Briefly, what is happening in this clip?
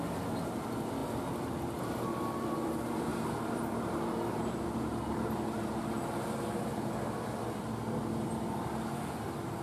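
Old Mercedes-Benz tow truck's diesel engine running steadily under load while towing a heavy truck uphill, mixed with passing car traffic.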